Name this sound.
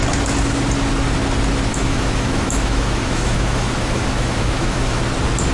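computer keyboard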